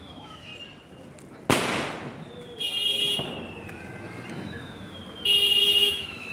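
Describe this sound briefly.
Firecrackers going off.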